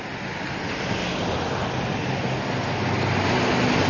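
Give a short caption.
A motor or engine running with a steady low hum and rumble that grows louder.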